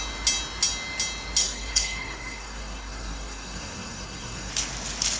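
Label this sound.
crossing bell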